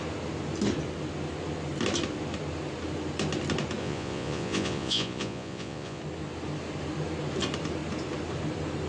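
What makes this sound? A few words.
meat in pot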